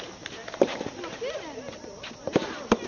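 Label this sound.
tennis ball hit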